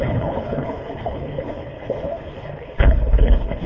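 Underwater churning as the diver moves, then a sudden loud thump about three seconds in: the spear shot striking a surgeonfish.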